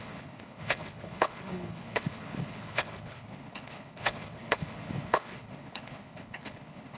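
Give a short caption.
A curved sickle-like blade chopping through crab shells.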